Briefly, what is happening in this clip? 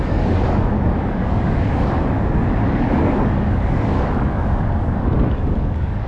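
Steady low rumble of a vehicle driving along an urban road.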